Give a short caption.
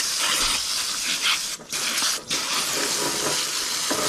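Water spraying from a pistol-grip garden hose nozzle onto a gutted flounder, rinsing out the gut cavity: a steady hiss of spray that cuts out briefly a few times as the trigger is let go.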